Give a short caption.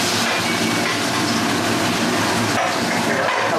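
Chopped onions sizzling as they fry in hot oil in a metal wok, stirred with a spatula that knocks and scrapes against the pan a few times.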